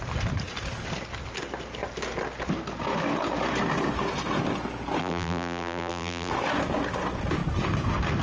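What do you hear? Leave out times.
Oyster shells knocking and clattering against each other during shucking, with frequent sharp clacks and several longer stretches of denser scraping and rattling.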